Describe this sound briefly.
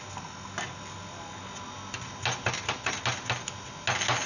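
Two metal scrapers chopping and scraping the ice cream base and fruit on the steel cold plate of a rolled (stir-fried) ice cream maker.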